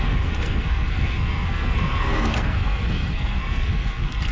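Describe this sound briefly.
Motor vehicles passing on a main road, heard over steady wind rumble on the microphone of a moving bicycle. Three of them swell up and fade away.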